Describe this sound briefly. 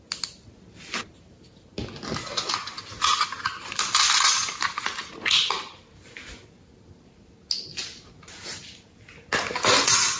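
Hands handling small plastic toy containers and their packaging.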